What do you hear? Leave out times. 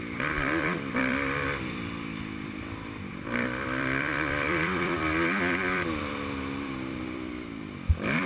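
Yamaha YZ250F single-cylinder four-stroke motocross engine revving hard, its pitch climbing and dropping over and over as the bike is ridden round a dirt track. A few sharp knocks come through the bike and the rough ground.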